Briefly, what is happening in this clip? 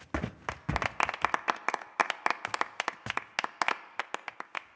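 Foley for a boxing scene: a quick run of small scuffs and taps like feet moving on a ring canvas.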